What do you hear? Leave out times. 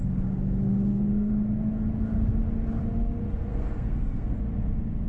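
BMW M3's S65 V8 engine driving through town traffic, its note holding and easing with the throttle.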